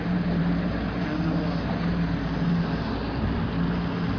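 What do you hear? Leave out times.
Motorboat engine running steadily underway, with a constant rush of wind and water.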